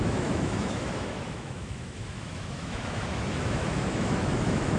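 Surf breaking and washing up the sand at the water's edge, a steady rush that eases about two seconds in and builds again.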